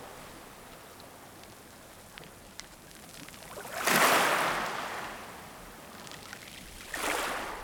Soundscapes > Nature
Gentle waves with pebbles moving
Gentle waves lapping on shore. Small pebbles are moving as the waves die out on the beach.
sea, gentle, waves, shifting